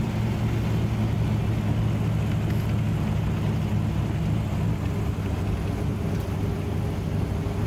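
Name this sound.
car engine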